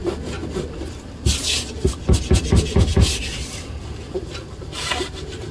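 Cotton swab dampened with rubbing alcohol scrubbing dried glue off the rim of a glass plate: faint scratchy rubbing in short strokes. About halfway through comes a quick run of about six low knocks, the loudest part.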